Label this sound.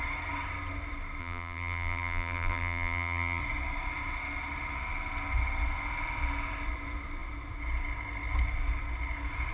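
car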